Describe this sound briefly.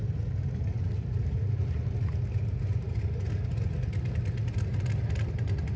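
Old hot rod and classic truck engines running at low speed in a steady low rumble.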